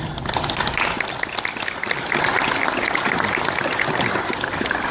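A small audience applauding, the clapping starting about half a second in.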